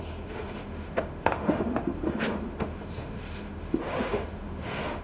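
A white plastic tissue box being refilled by hand: a string of light clicks and taps as the plastic lid is handled, then tissue paper rustling as it is pushed in and drawn up through the slot, about four and five seconds in.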